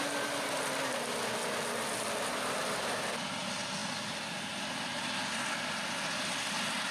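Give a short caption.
Claas Jaguar 970 self-propelled forage harvester chopping maize, running alongside a Fendt 939 Vario tractor hauling the trailer: a loud, steady machinery noise with a droning hum.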